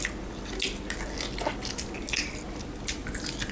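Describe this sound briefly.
Eating by hand: fingers squishing rice and mutton curry together on a plate, with short wet mouth smacks and chewing clicks scattered throughout.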